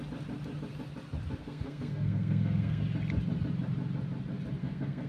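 A steady low engine hum, like a motor vehicle idling, growing louder about halfway through.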